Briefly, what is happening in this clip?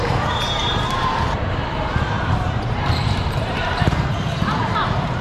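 Volleyball being struck in a rally, sharp hits over a steady hum of voices in a large hall.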